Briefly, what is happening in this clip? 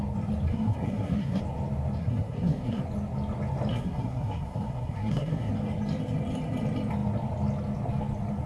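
Fiberglass bathtub draining: water gurgling steadily down the drain.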